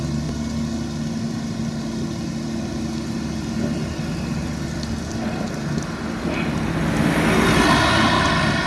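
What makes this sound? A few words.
excavator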